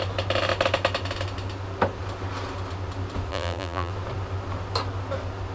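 Light clicking and tapping of small tools being handled at a rod-wrapping bench: a quick flurry of clicks in the first second and a half, then a few scattered single taps, over a steady low hum.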